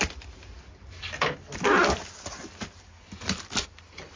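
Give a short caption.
Scissors cutting through packing tape on a cardboard box: irregular snips, scrapes and knocks against the cardboard.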